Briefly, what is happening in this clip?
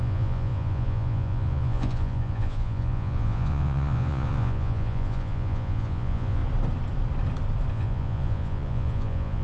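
Bedford YMQ coach's diesel engine running under way, heard from the driver's cab along with road noise, the engine note rising and dipping several times.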